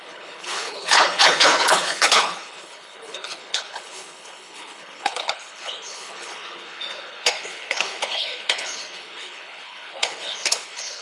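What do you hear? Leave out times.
Hand socket ratchet clicking and metal tools clinking while the throttle body's mounting bolts are done up. The clicks come in short irregular runs.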